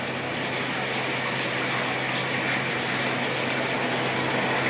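Steady machine-shop noise: a constant low hum under an even hiss, as of factory machining equipment running, getting slightly louder over the few seconds.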